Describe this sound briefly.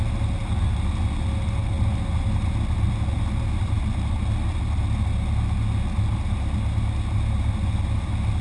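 Cessna 172 cockpit noise in a power-off glide on final approach: the engine throttled back to idle with the propeller turning, under a steady low drone and airflow rush that holds an even level throughout.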